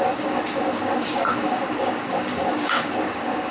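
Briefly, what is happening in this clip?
Food-preparation handling sounds: about half a dozen sharp clicks and knocks over a steady background hum.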